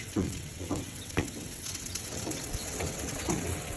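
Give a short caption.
Butter sizzling under slices of bread toasting on a hot nonstick tawa.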